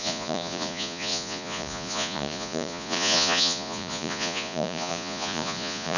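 Hand whisk beating a runny cake batter in a glass bowl: irregular clicks and taps of the whisk against the glass over the wet slosh of the batter, with orange juice poured in about three seconds in.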